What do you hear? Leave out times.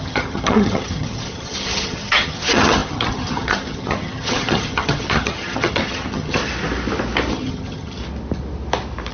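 Tissue paper and a paper gift bag rustling and crinkling in irregular bursts as a present is unpacked.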